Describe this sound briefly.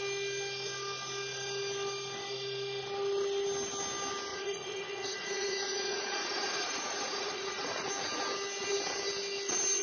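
Probotix CNC router spindle running steadily at high speed with a high-pitched whine as its water-cooled bit trims a carbon fiber part.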